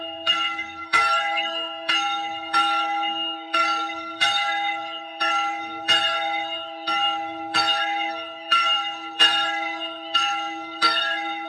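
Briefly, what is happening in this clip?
A single swinging church bell ringing.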